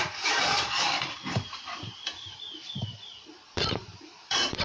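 Metal spoon stirring thick porridge in an aluminium pot, scraping against the pot's bottom and sides; the scraping is loudest in the first second or so and then fades. Near the end come a few sharp knocks.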